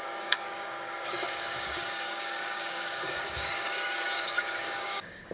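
Electric toothbrush buzzing steadily, with the bathroom tap running into the basin; a louder hiss joins about a second in, and the sound cuts off abruptly near the end.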